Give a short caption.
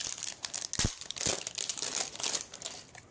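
Shiny foil trading-card pack wrapper crinkling and tearing as a pack of baseball cards is ripped open and handled.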